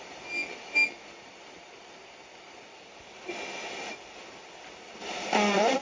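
Bush TR130 radio being tuned between stations: steady static hiss, two short high beeps about half a second in, and brief snatches of broadcasts as the dial passes stations, the last, with a voice, around five and a half seconds in.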